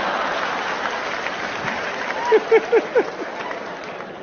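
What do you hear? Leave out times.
Theatre audience applauding and cheering after a punchline.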